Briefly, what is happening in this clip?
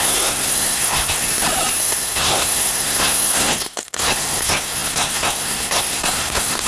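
Table saw running and ripping pallet-wood boards, a steady high whine mixed with cutting noise.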